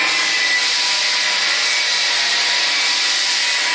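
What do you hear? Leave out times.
Drum floor sander running steadily as it grinds down a worn veneer parquet floor: a loud hiss of abrasive on wood over a steady motor whine.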